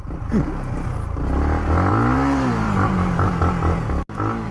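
Yamaha motorcycle engine revving up and down while ridden off-road, its pitch rising and falling twice, with a brief cut near the end.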